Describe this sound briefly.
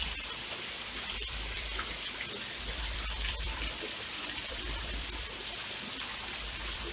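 Silence.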